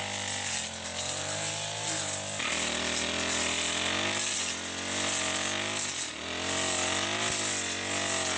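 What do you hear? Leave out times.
Backpack four-stroke brush cutter with a Chinese-made Honda-type engine running fast while cutting tall grass and weeds.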